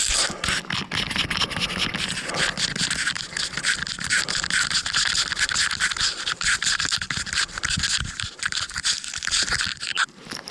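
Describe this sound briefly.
Close handling noise: rapid, irregular scraping and crackling as the camera's microphone rubs against snow-covered fabric.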